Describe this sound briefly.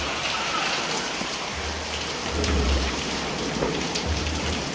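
Steady rain falling on paving and roofs, an even hiss of drops.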